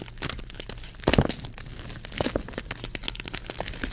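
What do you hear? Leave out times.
Chunks of gym chalk crumbled and crushed by hand.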